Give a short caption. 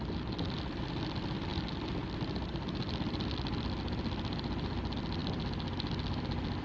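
Motorcycle engine running steadily while riding at an even road speed, under a constant rush of wind noise.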